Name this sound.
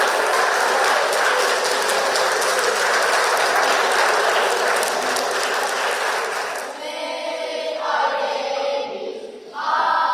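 applause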